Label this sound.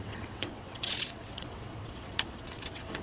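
ratchet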